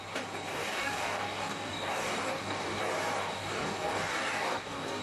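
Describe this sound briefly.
Miele Complete C3 bagged canister vacuum cleaner running on carpet: a steady high motor whine over a rush of suction air that swells and dips as the floor head is pushed back and forth.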